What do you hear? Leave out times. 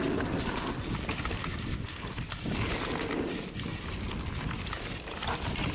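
Mountain bike descending a dirt trail.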